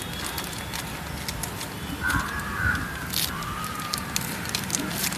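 Polythene bag crinkling with small scattered clicks as hands handle it and wrap it around a plant stem. A bird calls twice: a short call about halfway through, then a fainter one a second later.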